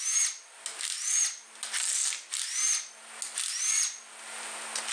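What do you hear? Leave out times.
Cordless drill/driver with a socket extension spinning out bolts on a KTM four-stroke engine's cylinder head.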